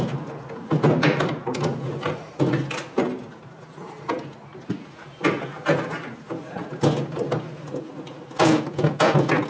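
Hands working plastic parts and wiring loose inside a microwave oven's casing: irregular plastic clacks and knocks, a sharp knock at the start and a quick flurry of them near the end.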